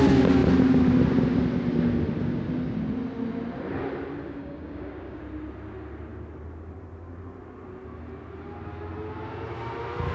Brands Hatch GP Circuit, West Kingsdown, Longfield, UK - british superbikes 2004 ... superbikes ...
british superbikes 2004 ... superbikes qualifying two ... one point stereo mic to minidisk ...